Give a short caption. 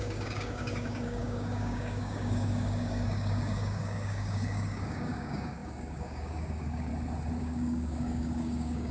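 Diesel engines of a John Deere tractor and a Claas Jaguar 870 self-propelled forage harvester running steadily under load as maize is chopped for silage and blown into a trailer. It is a steady drone with a couple of shifts in pitch along the way.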